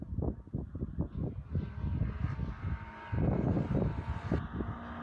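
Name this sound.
race car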